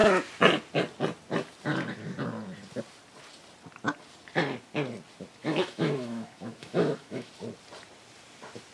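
40-day-old Akita puppies play-fighting, giving many short pitched growls and yaps in quick succession, with a brief lull about three seconds in.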